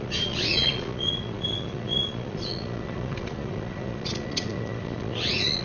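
Cockatiel chirping softly: a few quick sweeping calls and three short, evenly spaced whistled peeps, with a few faint clicks.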